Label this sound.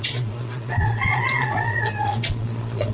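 rooster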